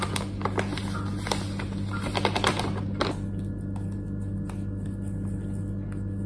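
Crinkling and crackling of a paper-foil sachet of hotteok filling mix as it is shaken out into a ceramic bowl: a dense run of small crackles lasting about three seconds, then only a few faint ticks.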